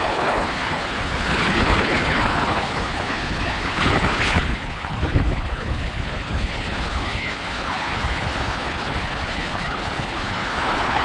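Small waves breaking and washing up a sandy shore, the surf swelling in surges about one and a half seconds in, around four and a half seconds in and near the end, with wind rumbling on the microphone.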